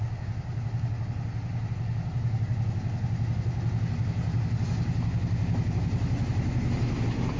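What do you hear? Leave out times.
Sri Lanka Railways diesel-hauled passenger train passing close by on the upcountry line.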